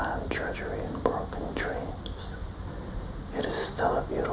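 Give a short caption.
A man whispering, reciting a poem in a soft, breathy voice with no voiced pitch.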